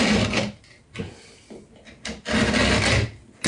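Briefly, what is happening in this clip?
A sandpaper strip is slid through a wooden jig and cut off against a metal straightedge with a utility knife.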